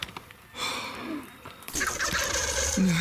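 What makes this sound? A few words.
turkey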